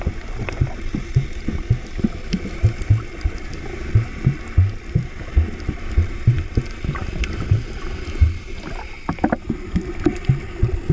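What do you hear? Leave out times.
Muffled underwater audio from a waterproof action camera while snorkeling: water sloshing and buffeting the housing in irregular low thuds over a steady low drone.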